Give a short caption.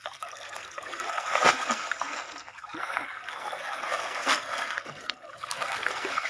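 Water splashing and trickling off a wet cast net as it is gathered and lifted out of shallow water, in uneven surges with a few louder splashes.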